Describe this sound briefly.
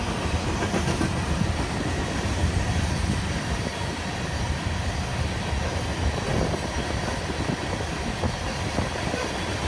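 Manifest freight train's tank cars rolling past: a steady rumble of steel wheels on the rails, with the rattle of the cars.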